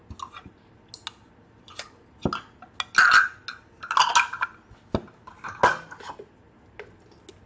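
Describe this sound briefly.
Spatula scraping mayonnaise from a plastic jar and tapping against plastic measuring cups.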